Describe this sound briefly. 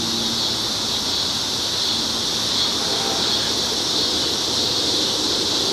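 Insects calling.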